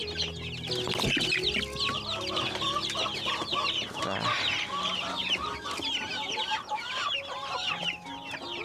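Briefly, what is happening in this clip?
A flock of young chickens peeping and clucking steadily as they eat scattered feed.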